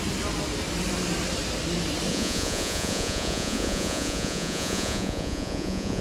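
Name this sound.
lift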